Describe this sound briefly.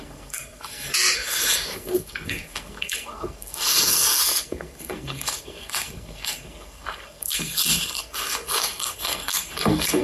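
Close-miked chewing and mouth sounds of a person eating rice and curry by hand: many short wet clicks and smacks.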